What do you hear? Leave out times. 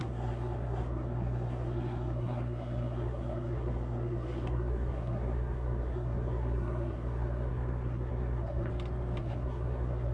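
Kubota KX057-4 excavator's diesel engine running at a steady speed while the tiltrotator bucket works the topsoil, with a few faint knocks along the way.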